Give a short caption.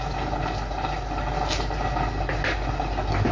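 Covered stainless steel pot of cassava leaf sauce simmering on an electric hob: faint low bubbling with a few soft pops, over a steady low hum.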